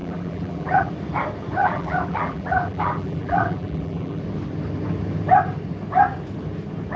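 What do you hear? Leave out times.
Indesit IDC8T3 condenser tumble dryer running with a steady low hum.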